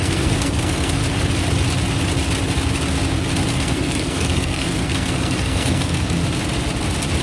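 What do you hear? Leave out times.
Steady road noise inside a car driving on a rain-soaked road: engine and tyre rumble with a faint steady hum and a hiss of spray over it.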